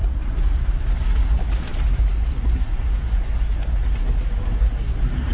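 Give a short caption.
Toyota LandCruiser 70 Series engine running at low speed on a muddy four-wheel-drive track, heard from inside the cabin.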